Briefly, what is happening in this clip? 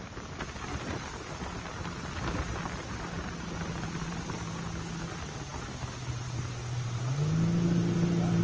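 Boat engine running under a steady rush of noise.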